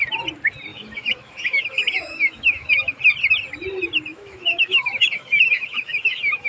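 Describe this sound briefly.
A pen full of young broiler chicks peeping constantly, many short high chirps overlapping without a break.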